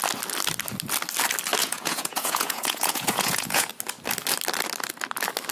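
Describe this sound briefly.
Roasted seaweed snack pack's plastic wrapper crinkling as it is handled and torn open.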